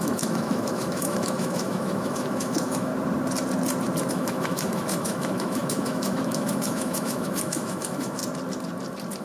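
Guinea pig chewing its food, a rapid, irregular run of small crisp crunches and clicks of its teeth, fading out near the end.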